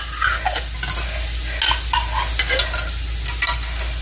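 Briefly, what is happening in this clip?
A metal spoon tapping and scraping against a baking dish as thick tomato passata is spooned in and spread across the bottom. The taps are irregular.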